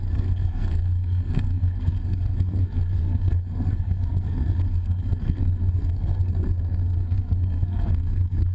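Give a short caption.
Steady low rumble inside a road tunnel, heard from a bicycle riding the tunnel's walkway: echoing traffic noise mixed with the bike's own rolling noise on the bike-mounted camera.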